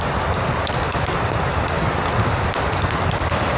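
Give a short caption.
Wood campfire crackling.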